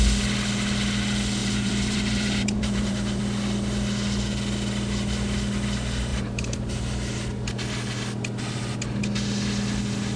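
Airbrush spraying paint in short passes: a faint hiss of air and paint that stops briefly several times as the trigger is eased off. A steady low hum runs underneath.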